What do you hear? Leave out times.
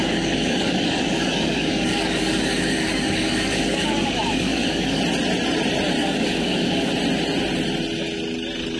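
JCB 3DX backhoe loader's diesel engine running steadily under load while the backhoe arm works.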